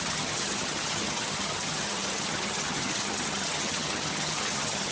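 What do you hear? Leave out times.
Steady rain falling, an even hiss with scattered ticks of individual drops.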